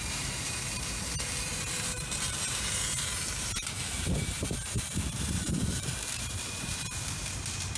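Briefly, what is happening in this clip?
Maserati Quattroporte V8 idling through straight pipes with the mufflers deleted: a steady deep rumble with a rushing hiss from the chrome tips.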